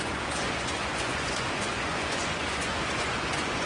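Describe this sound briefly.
Steady rain falling on pavement and nearby surfaces, with scattered sharp drop ticks.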